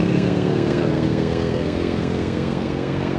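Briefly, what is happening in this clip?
Street traffic of small motorcycles and scooters running and passing close by, with the steady hum of their engines and people's voices chattering.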